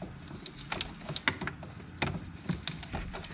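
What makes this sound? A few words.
brake line fitting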